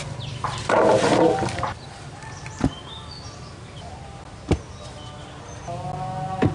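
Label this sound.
wooden pole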